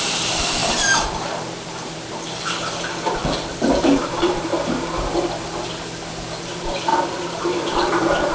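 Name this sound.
tap water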